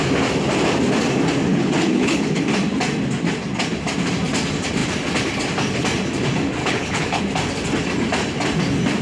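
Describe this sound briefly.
On board a Sri Lanka Railways class S12 diesel multiple unit running along the line: steady loud running noise from engine and track, with wheels clicking over rail joints.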